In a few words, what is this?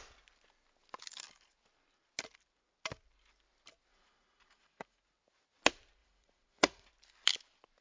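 axe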